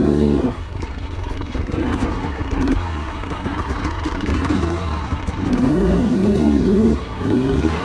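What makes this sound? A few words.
motorcycle engine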